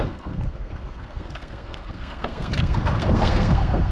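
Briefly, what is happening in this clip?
Kayak paddling on a lake, with short splashes of the paddle in the water.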